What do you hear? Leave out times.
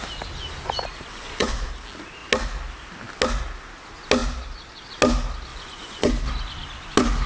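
Knife whittling a peeled wooden stake on a chopping block: a run of light, quick cutting clicks, with birds chirping.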